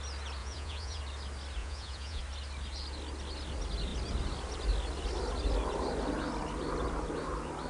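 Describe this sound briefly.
Outdoor rural ambience: a dense chorus of short, high chirps from small animals over a steady low rumble.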